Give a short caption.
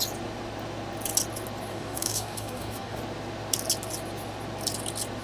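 X-Acto knife blade shaving the wood off a graphite pencil, pushed along by the thumb while the pencil is turned: short, irregular scraping strokes one after another, over a steady low hum.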